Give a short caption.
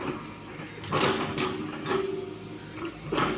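Tata Hitachi hydraulic excavator's diesel engine running steadily.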